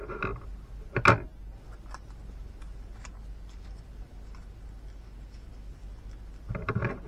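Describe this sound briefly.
Small pieces of card being handled and folded by hand.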